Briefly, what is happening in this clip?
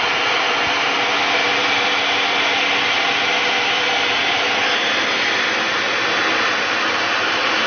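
CNC Tensilkut III spindle running a two-flute bit, milling a wood composite tensile specimen: a steady machine whine with a high-pitched tone and a cutting hiss, unchanging throughout.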